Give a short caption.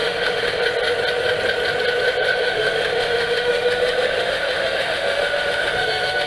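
Model train of a BB301 diesel locomotive running along its track: the steady whirr of the small electric motor and gears with the running noise of wheels on the rails.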